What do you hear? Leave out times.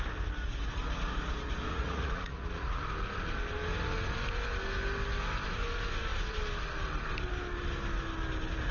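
Pro Truck racing engine heard on board at full race pace, loud and unbroken, its note climbing and dropping back again and again as it accelerates and eases off around the track.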